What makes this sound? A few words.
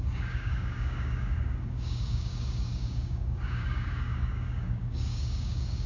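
breathing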